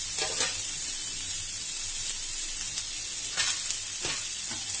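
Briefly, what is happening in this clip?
Chopped onions, garlic and curry leaves sizzling in hot oil in a kadai, a steady hiss.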